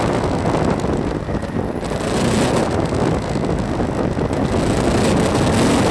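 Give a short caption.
Vehicle driving over a gravel road.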